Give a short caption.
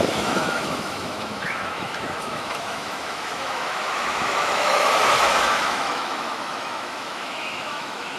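Road noise of a moving bus in town traffic, swelling and fading several times as it drives and other vehicles pass.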